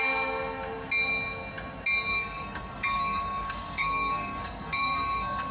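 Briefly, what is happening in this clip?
A Leslie RS-3L three-chime air horn on a Norfolk Southern SD80MAC sounds a long blast, a short one and another long blast as the train approaches a grade crossing. The crossing signal's warning bell rings steadily throughout.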